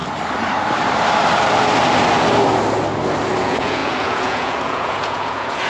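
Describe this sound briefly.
A motor vehicle passing by.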